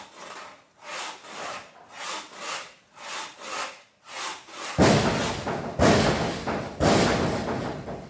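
Rhythmic scraping strokes, about one a second. The last three, from about halfway through, are much louder and rougher.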